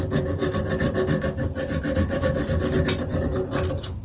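Fine sandpaper rubbed by hand on the metal end pin of a K40 laser tube in quick back-and-forth strokes, scouring soot and arcing deposits off the terminal. The strokes stop about four seconds in.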